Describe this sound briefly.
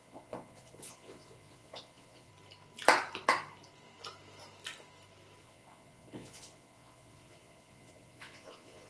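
Close-up eating sounds: wet mouth clicks and smacks while chewing a mouthful of rice and beans porridge, mixed with a plastic spoon tapping and scraping a glass dish.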